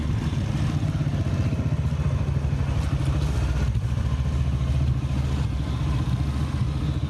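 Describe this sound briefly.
Motorcycle engine of a sidecar tricycle running steadily close by: a loud, even, low drone.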